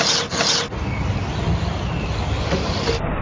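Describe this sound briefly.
Radio-controlled rally car driving on gravel and dirt: tyres scrabbling and the motor running, in short spliced takes that cut off abruptly.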